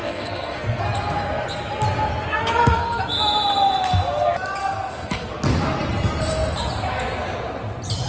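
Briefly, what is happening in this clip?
Volleyball rally sounds echoing in a gymnasium: the ball being struck and bouncing on the hardwood floor in repeated sharp smacks, amid players' shouted calls.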